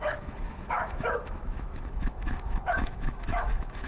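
A dog barking at a running person as it chases them: about six short, sharp barks spread unevenly over a few seconds.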